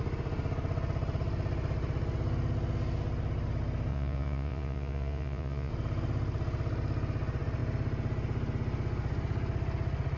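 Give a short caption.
Yamaha Vity 125 scooter's fuel-injected, air-cooled four-stroke 125cc single-cylinder engine idling steadily.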